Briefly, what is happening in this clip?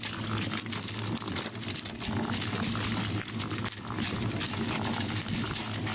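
Concrete mixer running with its drum tipped, churning a dry, crumbly mix of slag, ash, sand and cement and spilling it out with a steady gritty rattle over a constant hum.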